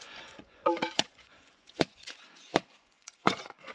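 Axe chopping and splitting dry wooden boards into firewood: a series of sharp chops, about one a second, with a split piece clattering and ringing briefly about a second in.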